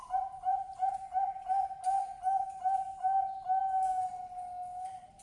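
Male Bangkok zebra dove (perkutut) singing: a high opening note, then a quick run of about ten even coos, roughly three a second, ending in a long, slightly falling note that fades.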